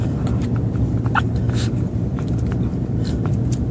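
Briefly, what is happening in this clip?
Newborn pitbull terrier puppies suckling at their mother, small scattered smacking clicks over a steady low hum.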